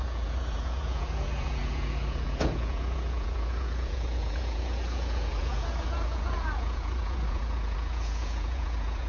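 Hino truck's diesel engine idling close by, a steady low rumble. There is a sharp click about two and a half seconds in and a short hiss of air near the end.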